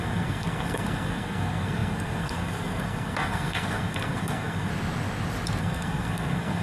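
Light clicks and taps from an opened iPod Nano and small parts being handled on a wooden desk, a few faint ones and one sharp click nearly three and a half seconds in, over a steady low hum.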